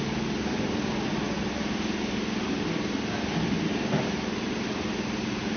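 Steady machine hum with a constant low drone, over an even background noise.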